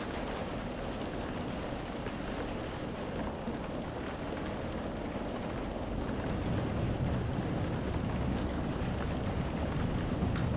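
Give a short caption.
Heavy, wind-driven rain beating on window glass, heard from indoors as a steady dense patter.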